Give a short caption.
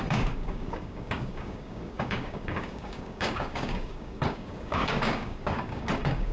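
Irregular knocks and clunks of a Maytag bottom-mount refrigerator's freezer drawer door being set onto and shifted on its slide brackets.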